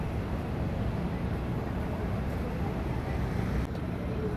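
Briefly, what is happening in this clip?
City street traffic: a steady rumble of passing cars.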